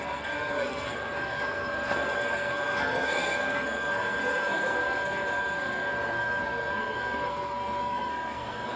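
Foundry machinery whining steadily, several high held tones over a rumbling noise, around a ladle of molten steel during mild steel casting.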